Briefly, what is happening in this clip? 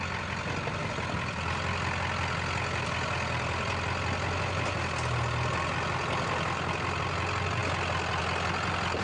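1996 Ford F-350's 7.3 Powerstroke turbo-diesel V8 running steadily at low speed as the truck crawls along an off-road trail.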